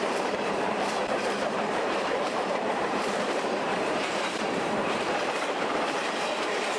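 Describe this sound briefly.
Freight cars of a Union Pacific manifest train rolling past close by, a steady loud rush of steel wheels on rail with clickety-clack over the rail joints.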